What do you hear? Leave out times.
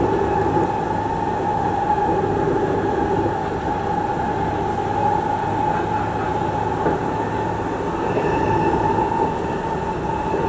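Singapore MRT train running, heard from inside the passenger car.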